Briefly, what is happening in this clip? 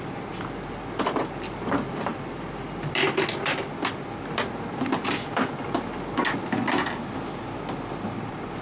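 Sharp plastic clicks, snaps and knocks in scattered clusters as an HP Officejet Pro 8100's printhead is handled and seated in the carriage and its ink cartridges are pressed into place.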